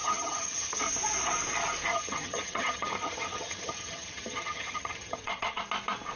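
Butter sizzling as it melts in an aluminium wok while a wooden spatula stirs and scrapes it, with scattered light clicks. A little past two-thirds of the way through comes a quick run of about six sharp clacks of the spatula against the pan.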